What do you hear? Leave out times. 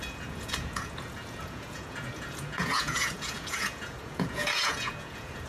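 A utensil stirring and lifting cooked ramen noodles in a metal pan, with scattered clinks and scrapes against the pan.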